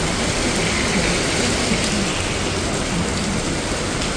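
Heavy rain falling on a wet street and pavement, a steady hiss.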